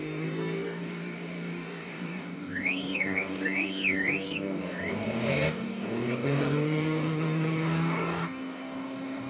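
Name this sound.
rally car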